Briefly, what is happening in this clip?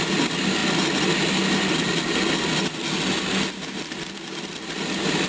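JET benchtop milling machine running.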